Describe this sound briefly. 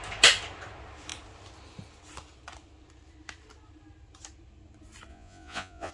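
Vinyl stickers being shuffled and laid down by hand on an aluminium laptop lid: irregular crinkly rustles and light taps.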